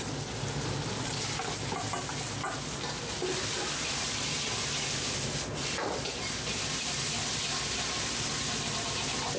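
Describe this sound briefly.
Beaten egg and rice frying in hot oil in a wok.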